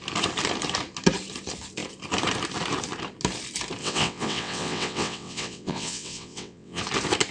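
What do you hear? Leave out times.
Clear plastic zip-top freezer bag crinkling and rustling in irregular bursts as hands fill it with raw burger patties, press the zip closure and smooth the bag around the meat.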